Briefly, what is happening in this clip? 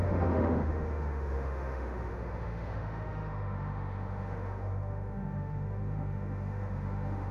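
Small outboard motor driving an inflatable boat, running steadily at high throttle with rushing bursts over it.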